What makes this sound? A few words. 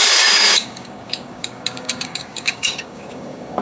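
circular saw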